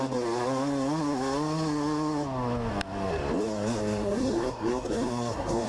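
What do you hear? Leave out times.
Dirt bike engine revving under way.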